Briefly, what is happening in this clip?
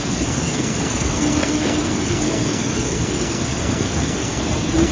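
Cicadas keep up a steady high-pitched drone over a low, even rumble, with faint voices in the background.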